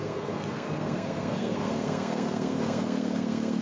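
A motorbike engine running steadily on a road, growing louder from about halfway through.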